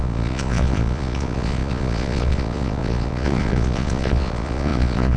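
Gloved hands and a small trowel scooping and pressing loose garden soil, with a few soft knocks and one louder thump near the end.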